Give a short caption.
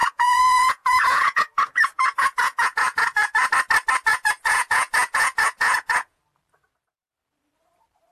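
Female junglefowl (hen) calling in two bouts.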